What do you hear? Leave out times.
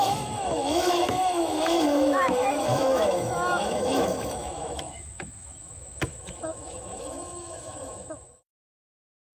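Zip line trolley rolling down the steel cable.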